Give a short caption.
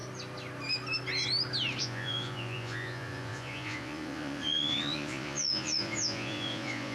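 Caged black magpie-robin (kacer hitam, the all-black form of the oriental magpie-robin) singing: varied, quick whistled notes sweeping up and down, in bursts of phrases with short pauses, over a steady low hum.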